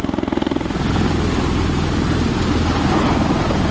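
Bell Boeing V-22 Osprey tiltrotor flying in helicopter mode, its twin proprotors giving a rapid, steady beat over the engines' low drone, growing louder about a second in.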